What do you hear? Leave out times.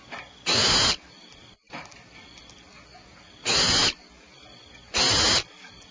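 Barn owl giving harsh hissing calls.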